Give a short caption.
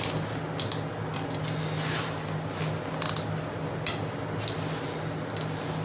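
Thread being wound around small nails on a string-art board: faint, irregular ticks and scratches as the thread catches and snaps against the nail heads, over a low steady hum.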